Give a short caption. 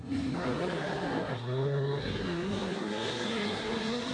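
Car engine revving hard, rising and falling in long sweeps, through a smoky burnout.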